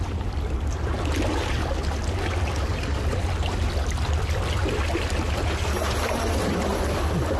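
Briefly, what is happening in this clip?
Sea water washing and lapping against shore rocks, with a steady low wind rumble on the microphone.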